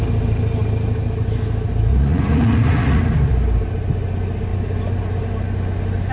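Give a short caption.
Supercharged C5 Corvette V8 heard from inside the car: idling.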